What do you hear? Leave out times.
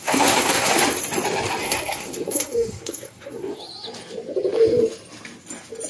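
Domestic pigeons cooing in a loft.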